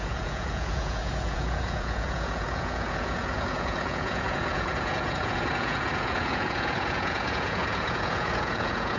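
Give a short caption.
Scania R500 V8 diesel truck engine idling steadily.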